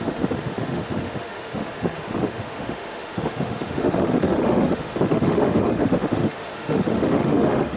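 Twin jet engines of an Airbus A321 at takeoff power during the takeoff roll: a loud rumble that swells and fades in surges, growing louder from about halfway through as the aircraft approaches.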